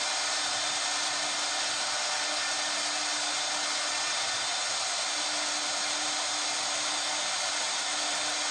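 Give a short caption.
Two spindles of a 1325 double-spindle CNC router running and cutting with V-bits: a steady, high-pitched whir and hiss with a constant low hum underneath, unchanging throughout.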